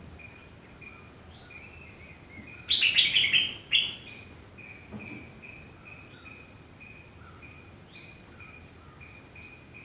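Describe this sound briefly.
Insects chirping: a steady high whine with a fast, even train of short chirps.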